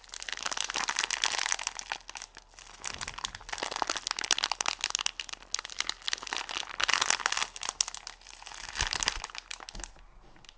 Bones crunch human bone 4
the sound of someone's bones getting chrunch